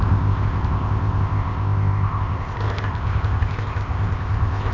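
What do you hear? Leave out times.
Creek water sloshing and gurgling around a camera held at the water's surface: a steady rushing noise with a heavy low rumble.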